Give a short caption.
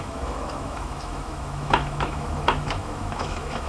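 Kittens wrestling on a wooden parquet floor.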